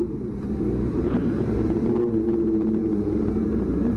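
Kawasaki ZX25R inline-four sport bikes running on loud aftermarket exhausts while being ridden, at a fairly steady pitch.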